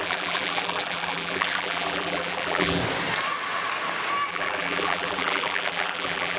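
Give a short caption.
Ice hockey rink sound during play: a steady scraping wash of skates on the ice.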